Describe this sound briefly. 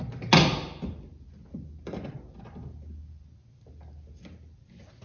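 A hand screwdriver tightens screws through a wooden rack base into plastic drywall anchors, making scattered knocks, clicks and creaks.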